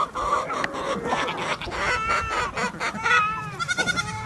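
A flock of chickens clucking and calling while they feed, many short overlapping calls, with quick runs of clucks at the start and again about three and a half seconds in.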